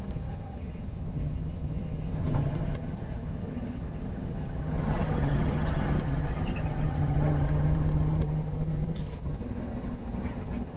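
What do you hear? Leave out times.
Mitsubishi Lancer Evolution VII race car's turbocharged four-cylinder engine heard from inside the cabin, running hard on track, its note climbing and dropping several times.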